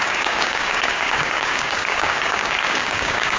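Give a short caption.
Audience applauding: dense, steady clapping from a large crowd in a hall.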